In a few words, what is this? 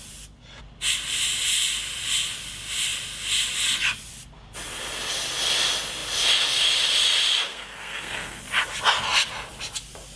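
airbrush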